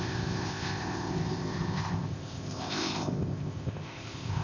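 Diesel freight locomotive coming under the bridge, its engine running with a steady low drone that cuts off about two seconds in. A brief whoosh of noise follows about three seconds in as it passes beneath.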